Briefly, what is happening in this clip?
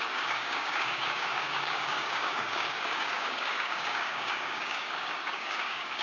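Audience applauding.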